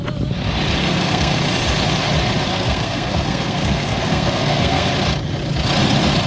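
Automatic car wash spraying water over the car, a steady rushing hiss heard from inside the cabin over a low rumble, easing briefly about five and a half seconds in.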